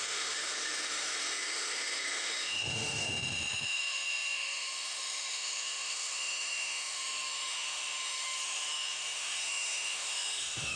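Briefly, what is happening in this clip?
A power tool working metal runs steadily.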